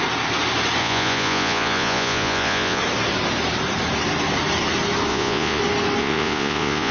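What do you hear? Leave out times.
Heavy dump trucks' diesel engines running in road traffic.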